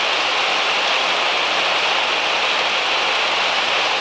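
Citroën C3 1.5 engine idling at about 720 rpm with its electric radiator cooling fan running on first speed, a steady rushing noise. The fan is cooling the engine down from its 105 °C working temperature, the normal cooling strategy.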